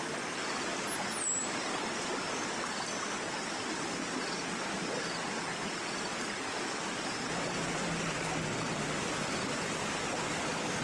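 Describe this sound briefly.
Shallow mountain stream running over rocks, a steady rushing babble of water.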